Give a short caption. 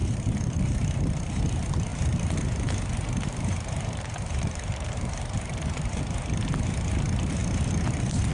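Wind rumbling on the microphone while riding a bicycle along an asphalt road, with tyre noise and a few light clicks from the bike.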